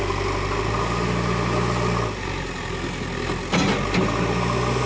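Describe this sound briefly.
Backhoe loader's diesel engine running under load.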